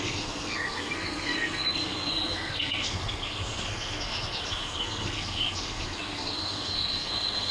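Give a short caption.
Small birds chirping and singing over a steady low background rumble.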